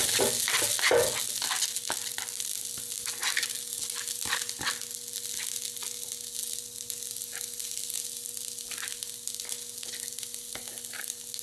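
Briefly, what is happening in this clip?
Rice and corn frying on a hot griddle with a steady sizzle.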